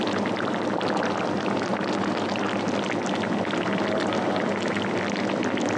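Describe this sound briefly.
Pot of mullet rice-noodle soup boiling, a steady crackle of many small bubbles popping, with a steady low hum underneath.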